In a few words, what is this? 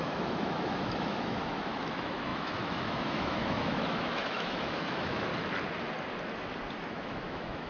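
ocean waves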